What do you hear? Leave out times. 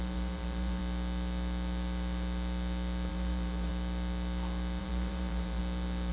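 Steady electrical mains hum: a constant low buzz with evenly spaced overtones, unchanging throughout.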